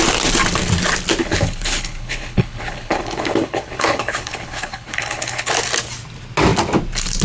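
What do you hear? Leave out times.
Trading-card pack wrapper crinkling and tearing as it is opened by hand. The sound is faint and comes in two stretches.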